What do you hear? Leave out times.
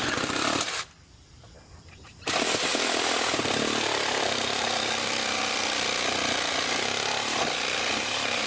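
Reciprocating saw running, its blade cutting through the painted trim board to cut out rotted wood at the house's lower corner.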